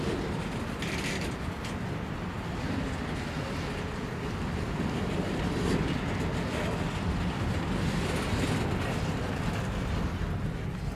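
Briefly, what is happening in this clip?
Freight boxcars being shoved slowly in reverse, their steel wheels giving a steady low rumble along the rails, with a few brief sharper clicks.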